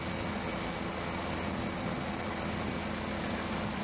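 Steady drone of the aircraft filming from above, engine and rotor noise under a constant hiss.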